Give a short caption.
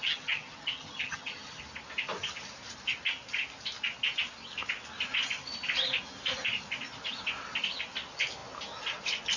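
A flock of red-winged blackbirds calling.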